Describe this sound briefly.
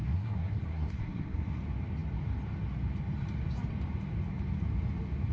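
Steady low rumble of a parked airliner heard from inside its cabin, with a few faint clicks.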